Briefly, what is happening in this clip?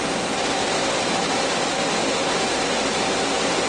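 Doosan PUMA TT1800SY twin-spindle CNC turning center running: a steady machine hiss with a few faint steady hum tones underneath.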